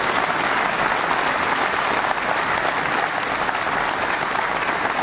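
A conference hall audience applauding steadily.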